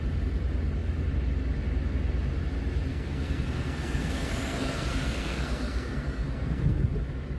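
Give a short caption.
A car driving at highway speed: a steady low rumble of road and engine noise.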